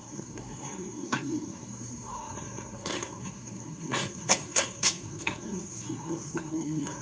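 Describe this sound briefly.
Steady high chirring of crickets, with eating sounds over it.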